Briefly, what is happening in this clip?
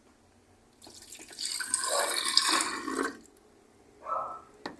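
Warm milk poured from a plastic measuring jug into a plastic blender jar.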